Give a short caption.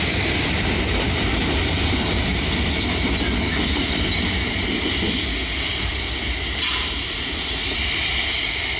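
Rail head treatment train hauled by Class 66 diesel locomotives passing at speed: the locomotives' two-stroke V12 diesel engines rumble while the high-pressure water jets hiss, blasting leaf mulch off the railheads.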